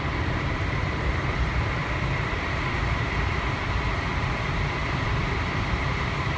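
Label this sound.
bus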